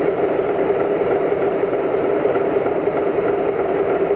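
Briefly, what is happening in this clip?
Diesel locomotive idling steadily, a constant engine hum with a prominent steady whine over it.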